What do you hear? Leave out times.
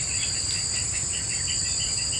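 Insects in tropical forest, such as crickets, keep up a steady, faint, high-pitched drone. Over it birds chirp in short trills, and a few low notes repeat in short runs.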